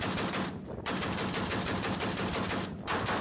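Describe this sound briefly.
Semi-automatic Polish Degtyaryov DPM light machine gun, 7.62×54mmR, bump-fired off its bipod.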